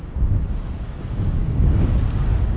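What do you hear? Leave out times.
Strong wind buffeting the camera microphone, a loud low rumble that swells and eases in gusts.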